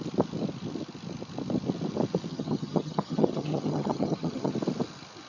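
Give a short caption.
Irregular rattling and knocking of a bicycle rolling over rough asphalt.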